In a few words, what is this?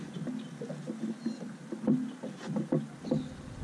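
boat hull water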